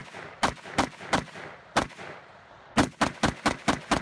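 Short-barrelled 5.56 AR-15 pistol with a 4-inch barrel firing about a dozen rapid shots: five spaced shots, a short pause, then a fast string of seven near the end at about five a second. The very short barrel gives a hard muzzle blast that is felt in the chest.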